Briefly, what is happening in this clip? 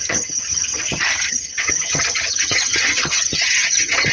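Crickets chirring steadily in the fields, with frequent knocks and rattles from a bicycle jolting over a brick-paved path.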